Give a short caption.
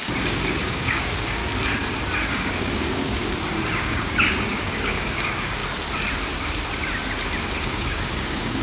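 Steady rain falling on foliage, an even hiss.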